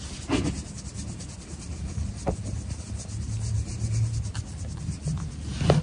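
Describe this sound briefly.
Fingers scratching a cat's fur close to the microphone: a faint soft rubbing with a few light clicks, over a low steady hum.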